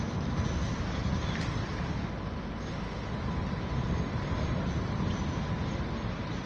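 Steady low rumble of city street traffic, with a faint steady high tone above it.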